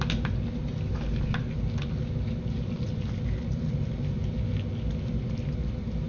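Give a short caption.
Gloved fingers working a pearl out of an opened oyster on a wooden cutting board.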